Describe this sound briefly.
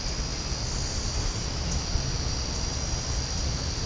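A steady, high-pitched chorus of insects in the riverside vegetation over a low background rumble.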